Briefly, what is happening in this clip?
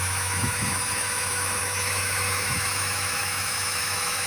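Corded electric drill with a hole saw cutting through the plastic wall of a water tank.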